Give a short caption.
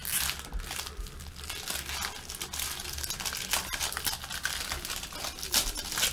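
Trading-card pack wrappers being torn open and crinkled by hand: a dense, continuous run of crackles and rustles.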